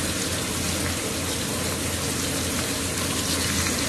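Sliced onions frying in hot oil in an aluminium pot: a steady sizzle as they begin to brown.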